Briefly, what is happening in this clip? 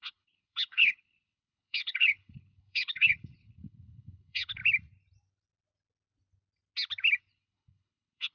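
Sooty-headed bulbul (kutilang) calling.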